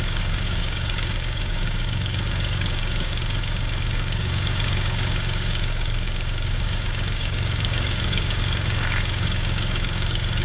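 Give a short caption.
Cessna 182's piston engine and propeller running steadily at low taxi power as the plane is marshalled on the ramp: a constant deep hum.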